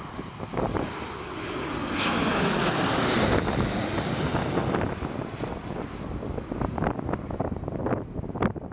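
Boeing 737-800's twin turbofan engines passing low overhead on landing approach: the jet noise swells to a peak about three seconds in, with the engine whine falling in pitch as it goes by, then fades. Gusts of wind buffet the microphone near the end.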